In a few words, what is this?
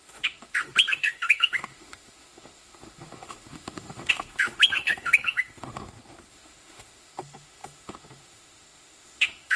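bulbul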